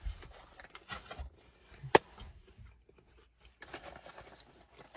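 Fast-food packaging being handled and rustled, with small clicks and one sharp click or tap about two seconds in.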